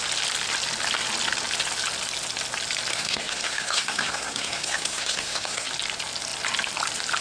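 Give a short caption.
Filled corn-tortilla tacos deep-frying in hot oil in a cast iron skillet: a steady, dense sizzle full of small crackling pops.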